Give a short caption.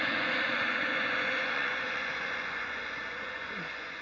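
Sound unit of a Gauge 1 model Class 66 diesel locomotive playing a steady diesel engine note through its speaker as it pushes a snow plough.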